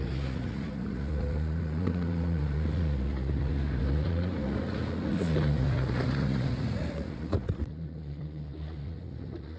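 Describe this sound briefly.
Jet ski engine running over wind and water spray, its pitch rising and falling again and again as the throttle is worked.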